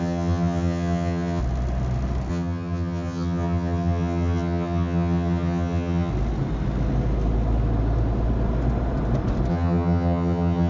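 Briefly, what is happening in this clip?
Car cabin noise while driving on an open road: a steady low rumble of tyres and engine, with no hum from the newly replaced rear wheel bearing, meaning the fault is cured.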